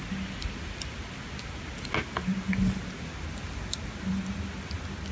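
Small clear plastic figure-stand parts clicking as they are handled and pressed together by hand. There is one sharp click a little over one and a half seconds in, a softer one just after, and faint light ticks around them.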